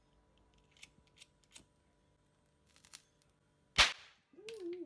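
Several faint clicks of a disposable lighter being struck, then one sharp, loud crack as a small homemade blasting cap's lead styphnate primary charge goes off. A man's voice is heard reacting near the end.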